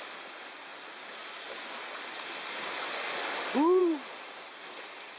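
Steady rushing of sea surf washing on the shore, with one short vocal sound from a person about three and a half seconds in that rises and falls in pitch.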